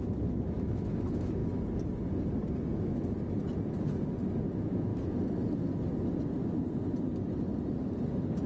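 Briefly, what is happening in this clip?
Cabin noise of an Airbus A320neo on its takeoff run, its CFM LEAP-1A engines at takeoff power: a loud, steady rumble with a thin, steady whine above it as the jet accelerates down the runway and lifts off.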